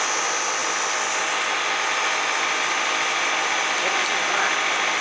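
Cosen CNC wood lathe running and cutting a wooden stair baluster: a steady whirr of the spindle and drive with the hiss of the cutter taking wood off the spinning blank, over a steady high-pitched whine.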